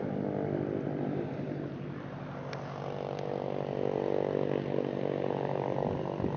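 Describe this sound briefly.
Single-engine propeller light airplane passing.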